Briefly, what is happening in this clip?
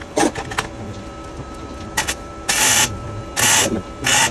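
Short crackling bursts of electric welding and knocks of a hammer on metal, as the seized titanium bolt head is welded onto to get it out.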